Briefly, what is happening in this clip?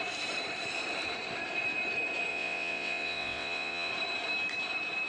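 Recorded railway train running with its wheels squealing, holding two steady high squealing tones over a constant rumble.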